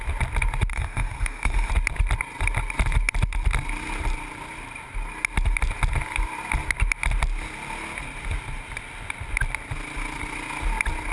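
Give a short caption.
Honda CRF450X dirt bike's single-cylinder four-stroke engine running under way, heard from a helmet camera, with wind buffeting on the microphone. The level rises and falls as the throttle is worked, dipping briefly a few times.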